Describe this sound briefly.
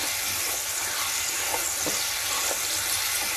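Tamarind-and-jaggery chutney boiling in a kadai over a high gas flame, a steady bubbling sizzle with a few faint pops, as it thickens.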